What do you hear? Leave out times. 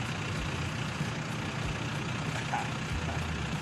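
John Deere tractor engine running steadily as the tractor creeps forward at low speed, pulling a water-wheel transplanter.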